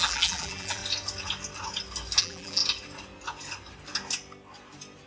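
Beef pulao stock boiling hard in a wok: a steady run of bubbling and popping, growing fainter toward the end.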